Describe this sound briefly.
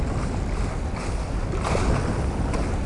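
Wind rumbling on the microphone over water rushing along the hulls of a sailing Tornado catamaran.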